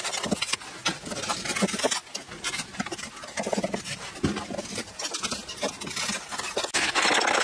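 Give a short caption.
A knife cutting and scraping expanding spray foam around a door frame: scattered scrapes and knocks.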